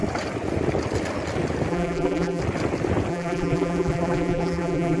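Steady rush of wind on the microphone while riding a bicycle, with the tyres rolling on tarmac.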